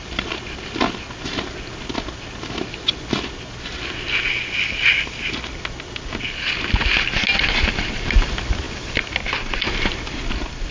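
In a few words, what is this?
footsteps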